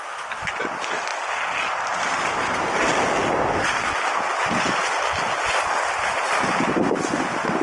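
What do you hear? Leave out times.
Footsteps on dry pine needles and forest floor over a steady outdoor hiss.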